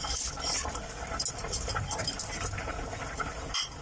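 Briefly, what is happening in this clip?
Utensils clinking and scraping against a stainless steel pot in irregular bursts as ingredients go in.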